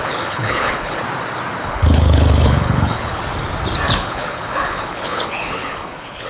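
Recorded cheetah sound from Google's 3D animal viewer: a low, pulsing big-cat growl about one and a half seconds in, over an outdoor background of birds chirping.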